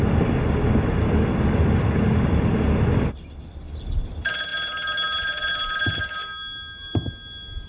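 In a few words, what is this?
telephone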